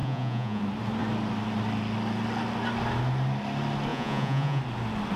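Lamborghini Aventador's V12 engine running at low revs as the car drives off in traffic; its low note steps down, then up, then down again.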